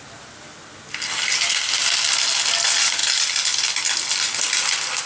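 Hot cooking oil breaking into a dense, crackling sizzle about a second in, as a chicken bread roll goes into the pan to deep-fry.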